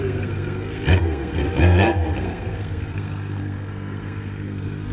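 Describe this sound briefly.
Motorcycle engines running, blipped in short revs a few times.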